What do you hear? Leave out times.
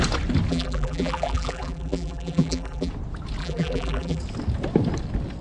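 A Hobie Outback kayak's plastic hull afloat on choppy water, over a steady low rumble of wind on the microphone.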